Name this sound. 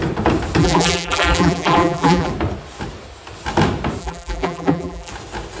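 cloth rubbing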